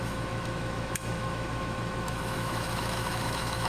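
A single sharp click of a hardware-store toggle switch about a second in, over a steady room hum. From a little past two seconds a faint high whir sets in: the toy car's small electric motor turning its wheels on power from the glucose fuel cells.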